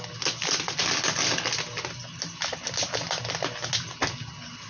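Plastic soft-bait packaging crinkling as it is handled, in many short, irregular crackles.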